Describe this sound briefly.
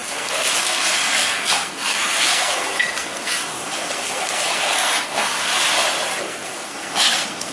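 Long-handled notched metal spreader scraping through carpet adhesive on a cement floor.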